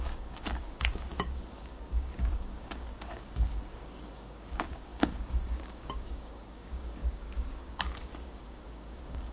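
A silicone spatula folding thick cake batter in a glass mixing bowl: soft scraping with irregular light clicks and knocks against the glass.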